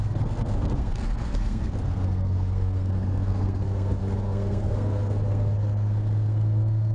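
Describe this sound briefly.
Peugeot 205 GTi race car's four-cylinder engine heard from inside the cabin, running hard at a steady high pitch.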